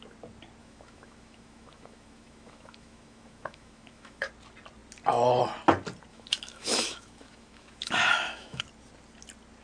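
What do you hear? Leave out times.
Close-miked eating: chewing and crunching food, with light clicks of chopsticks and a spoon against the dishes.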